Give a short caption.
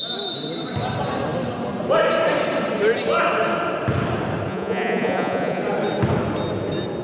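Basketball bouncing on a hardwood gym floor amid players' voices, echoing in a large gymnasium.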